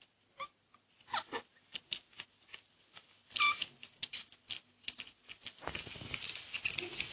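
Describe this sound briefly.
Young puppies wriggling and mouthing one another on a towel.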